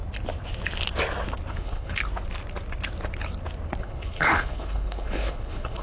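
Close-up eating sounds: wet chewing and biting as chicken in gravy is eaten and pulled apart by hand, with many small clicks and one louder mouth sound about four seconds in.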